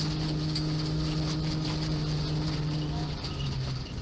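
Nissan Micra 1.0 rally car's engine running hard at a steady high note, heard from inside the cabin, over a constant clatter of gravel against the car. About three seconds in the engine note drops, and it changes pitch again near the end.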